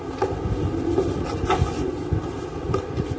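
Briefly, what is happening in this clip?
Hands pressing and smoothing cloth flat on a table: soft rustling and brushing of fabric, with a few light taps and knocks.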